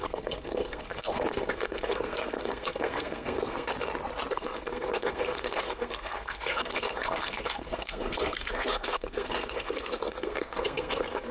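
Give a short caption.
Close-miked chewing of masala-coated boiled eggs.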